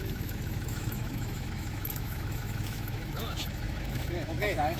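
Steady low hum of an idling engine, with faint voices talking.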